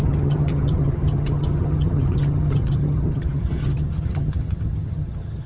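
Low rumble of road and engine noise heard inside the cabin of a Chevrolet Aveo 1.6 hatchback braking to near walking pace. The rumble fades over the last second or so as the car slows.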